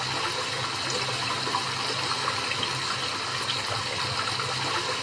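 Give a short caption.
Water gushing and bubbling steadily, with a scatter of small pops and ticks.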